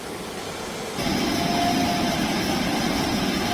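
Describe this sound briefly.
Mountain river rushing over boulders through rapids, a steady noise of water.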